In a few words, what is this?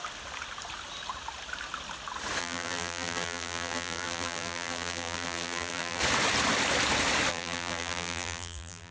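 stream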